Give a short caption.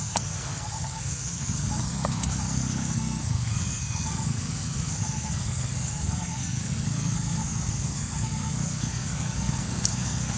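Outdoor background sound.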